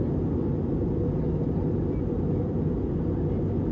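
Steady low rumble of an Airbus A321neo's Pratt & Whitney PW1100G geared turbofans and airflow, heard inside the passenger cabin in flight.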